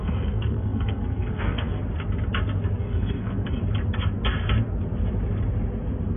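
Light, irregular clicks and ticks of fingers handling and threading a small brass nut on a welder's sheet-metal rear panel, busiest about three and a half to four and a half seconds in, over a low steady hum.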